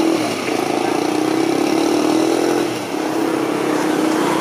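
A motor vehicle's engine humming in the background. Its pitch climbs slowly and falls back twice, about half a second in and again about three seconds in.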